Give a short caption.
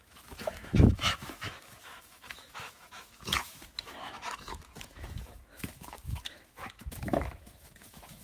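Dog panting as it tugs at a plastic ring toy, with irregular knocks and scuffs.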